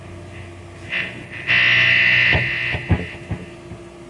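Electric guitar rig making noise over a steady amplifier hum: a short buzz about a second in, then a louder buzz lasting about a second, followed by three sharp clicks.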